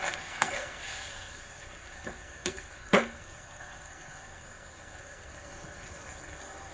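A metal ladle stirring a simmering broth in a wok, clinking against the pan several times, loudest a little over two and a half seconds in, over a soft steady bubbling.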